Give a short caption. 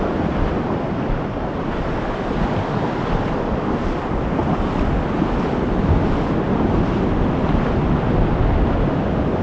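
Ocean surf washing steadily onto the beach, with wind rumbling on the microphone.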